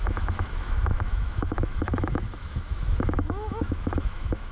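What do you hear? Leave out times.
Surf whitewater rushing and splashing over an action camera at water level: a heavy low rumble of water and wind buffeting the housing, with many sharp splash clicks.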